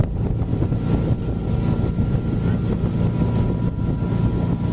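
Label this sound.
motorboat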